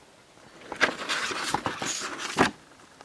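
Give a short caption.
Old photographs and papers being handled at a wooden chest of drawers: a few light clicks.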